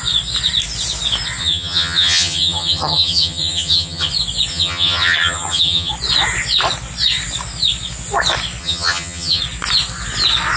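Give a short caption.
Birds chirping quickly and without pause, high and repetitive, with a few louder, lower calls scattered through.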